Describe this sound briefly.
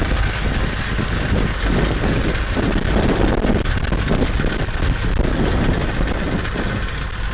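Tractor engine running steadily under load while pulling an onion digger through the soil.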